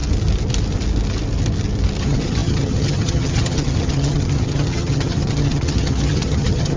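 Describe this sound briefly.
Steady low road and engine rumble inside a moving car's cabin, with raindrops striking the windshield as many small irregular ticks.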